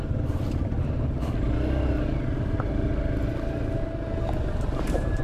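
Motorcycle engine running steadily as the bike rides along the road.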